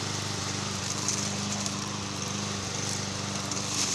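Single-cylinder engine of a walk-behind gas lawnmower running steadily at a constant speed.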